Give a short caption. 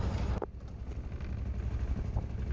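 Wind buffeting the microphone over the rush and splash of the bow wave of a small sailboat under way.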